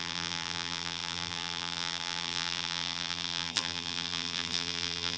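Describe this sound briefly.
Bottling machine running: the steady mechanical noise of the 3-in-1 rinsing, filling and capping machine and its slat-chain conveyor carrying capped glass bottles. A few light clicks stand out over it.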